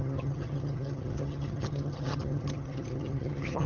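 Hands handling and stretching a doubled loop of cut rubber inner tube against a steady low background rumble. Near the end there is one short, loud sound that drops sharply in pitch.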